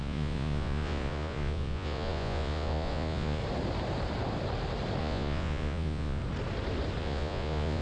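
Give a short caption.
Wind rushing over the action camera's microphone, with the snowboard scraping and hissing over the snow.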